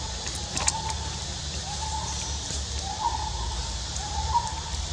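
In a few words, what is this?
bird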